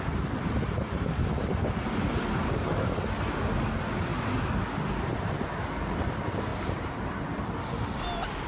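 City road traffic: motor vehicles passing close by, a steady low rumble.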